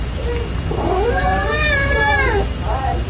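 Domestic cat meowing: one long drawn-out meow that rises and then falls in pitch, starting about half a second in, followed by a short, fainter call.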